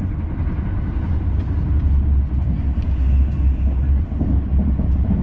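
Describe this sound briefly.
Passenger train running at speed, heard from inside the car: a steady low rumble of the running gear on the track.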